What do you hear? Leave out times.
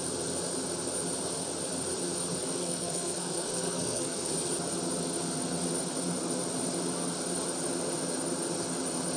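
Military cargo plane's turbine engines running steadily on the ground: a constant whine over a rush of hiss.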